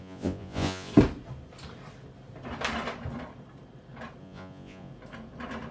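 Kitchen handling sounds: a few sharp knocks and clatters, the loudest a little under a second in, then a silicone spatula stirring and scraping in a small stainless steel saucepan.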